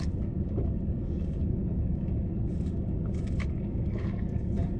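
Steady low rumble inside a car, as of the engine running, with a few faint short noises from eating on top of it.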